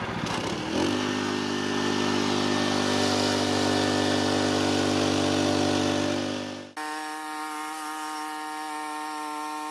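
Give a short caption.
The 15 hp petrol engine and band blade of a bandsaw mill run steadily as the mill cuts through a Blue Gum hardwood log.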